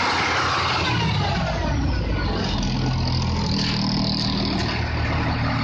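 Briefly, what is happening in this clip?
International DT466E inline-six turbodiesel running steadily, heard up close in the engine bay.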